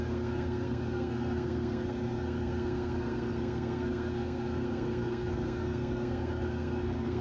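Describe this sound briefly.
Steady electrical or machine hum: a low drone with a buzzing tone held at an even level, unchanging throughout.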